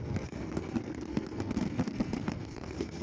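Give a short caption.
Large aerial fireworks display: a rapid, unbroken run of shell bursts and crackle from many fireworks going off at once.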